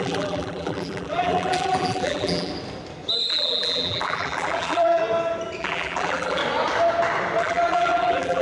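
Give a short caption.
Floorball game sounds echoing in a sports hall: repeated shouts and calls from players, with scattered sharp clicks and knocks of sticks, ball and feet on the hall floor.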